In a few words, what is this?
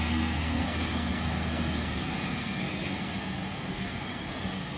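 truck engine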